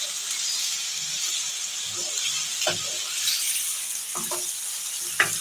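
Sliced potatoes frying in oil in a pan, a steady sizzle, with a few knocks of a wooden spoon against the pan as they are stirred, the sharpest about five seconds in.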